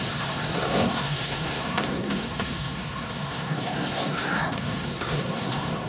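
Fried rice sizzling on a hot teppanyaki steel griddle, a steady hiss with scattered sharp clicks and scrapes of the metal spatula.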